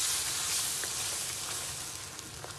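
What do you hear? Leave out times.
Tomato-onion masala gravy sizzling in a nonstick kadai as fresh cream is stirred into it with a spoon.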